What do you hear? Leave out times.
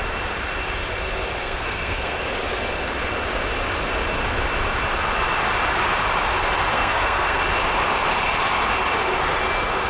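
Jet engines of a Boeing 747 freighter at low power.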